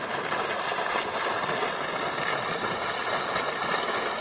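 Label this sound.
fountain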